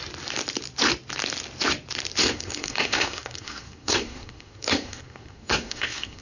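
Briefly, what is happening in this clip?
Hands squishing, folding and stretching glossy slime: sticky crackling broken by many sharp pops and clicks.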